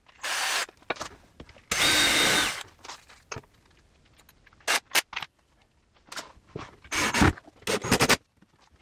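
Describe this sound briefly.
Handheld power drill running in about eight short bursts.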